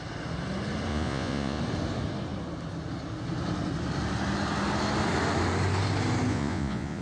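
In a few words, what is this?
fire engine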